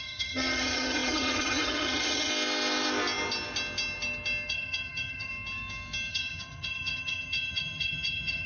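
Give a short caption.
A diesel locomotive horn sounds a short blast.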